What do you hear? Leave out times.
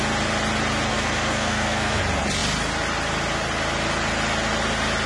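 Toro Wheel Horse 16-38 HXL lawn tractor engine running steadily while the drive pedal is worked.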